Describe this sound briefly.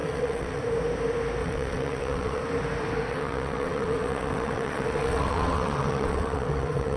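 Steady wind rush and low rumble on a bicycle-mounted action camera's microphone while riding on asphalt.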